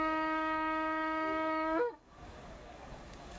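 A long twisted antelope-horn shofar blown in one loud, steady, sustained blast. The blast breaks off with a brief upward crack about two seconds in, leaving only faint background noise.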